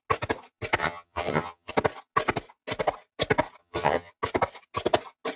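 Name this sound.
horse hooves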